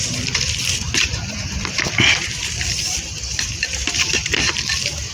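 A small trowel scraping and scooping soil into a black plastic planting bag: irregular scrapes and soft knocks, the loudest a little past halfway, over a steady low rumble of wind on the microphone.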